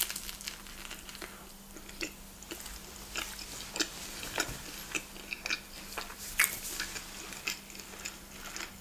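Close-up biting and chewing of bread dipped in baked beans: faint, irregular wet mouth clicks and smacks.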